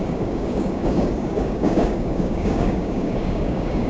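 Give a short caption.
Steady running noise of an 81-760/761 'Oka' metro train, heard from inside the passenger car as it travels between stations: a dense low rumble of wheels and running gear.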